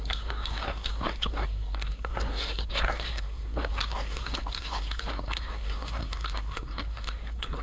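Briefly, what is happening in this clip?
Close-miked eating sounds of spicy beef bone marrow: chewing with irregular crisp, crunchy bites and wet mouth clicks, the food close to a clip-on microphone. A steady low hum sits underneath.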